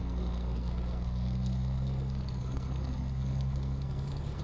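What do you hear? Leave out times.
Car driving, heard from inside the cabin: a steady low engine hum over road and tyre noise on a snow-covered road.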